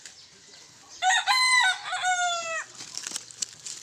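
A rooster crowing once, a cock-a-doodle-doo of about a second and a half that rises, holds, then falls away, with a few faint knocks after it.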